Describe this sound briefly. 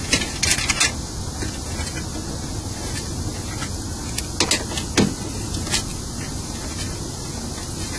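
Irregular sharp metallic clicks and clinks of a hand tool and loose 10mm nuts as the nuts holding a car door's window regulator are worked off, some clicks in quick pairs, over a steady background hiss.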